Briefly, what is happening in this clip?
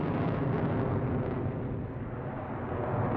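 Danish Air Force F-16 Fighting Falcon's jet engine in afterburner during display flying: continuous loud jet noise with a tone that falls in pitch as the jet passes.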